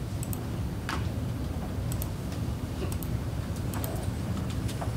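A handful of light clicks and taps at uneven intervals, the most distinct about a second in, from input on a computer or touchscreen, over a steady low room hum.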